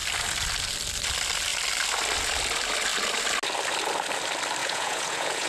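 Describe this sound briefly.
Garden hose running full, its stream gushing and splashing into a galvanized metal stock tank with a steady hiss.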